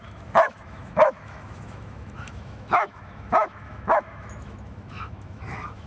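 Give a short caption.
German Shepherds play-fighting.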